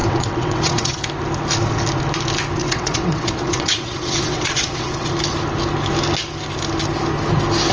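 Mustard seeds crackling in hot sesame oil in a pan: irregular sharp pops and ticks all through, over a steady low hum.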